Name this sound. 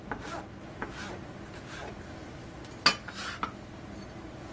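bench scraper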